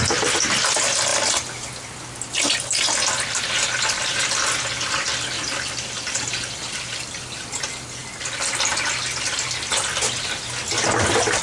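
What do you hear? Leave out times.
Water poured from plastic gallon jugs into a plastic storage tub, splashing and glugging, in several pours.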